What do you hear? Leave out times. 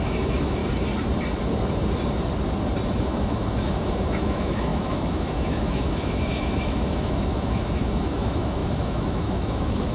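Freight train's tank cars and boxcars rolling past: a steady rumble and clatter of steel wheels on the rails.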